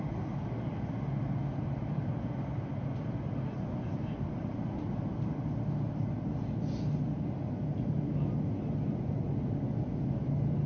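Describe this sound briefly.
Class 345 electric train running at speed through a tunnel, heard from inside the carriage: a steady low rumble with a hum, and a few faint clicks.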